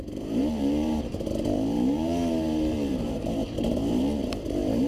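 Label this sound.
dirt bike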